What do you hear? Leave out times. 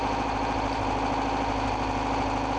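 VW T2 bus's air-cooled 1600 flat-four engine idling steadily on its first run after standing seven years.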